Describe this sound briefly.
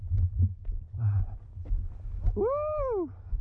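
Dirt bike ridden over a rutted, muddy trail, heard from the rider's helmet camera: a heavy low rumble of engine and wind buffeting with scattered knocks and rattles from the rough ground.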